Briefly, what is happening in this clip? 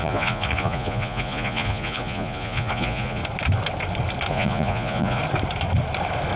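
Underwater ambience picked up by a camera in its waterproof housing.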